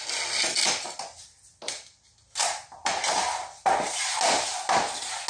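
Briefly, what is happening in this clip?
Hockey shooting practice.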